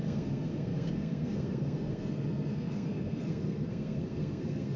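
Loud, steady low rumble of a burning oil-well blowout, the fire and escaping gas going without a break.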